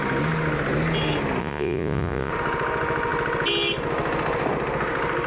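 Several motorcycle engines running close by, their pitch gliding up and down, one falling away about two seconds in. Two short beeps, about a second in and about three and a half seconds in.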